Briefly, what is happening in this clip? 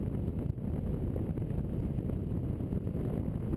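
Steady low rumble of a Jeep Rubicon driving a gravel road, heard from a hood-mounted camera, with wind buffeting the microphone and tyre and road noise mixed in.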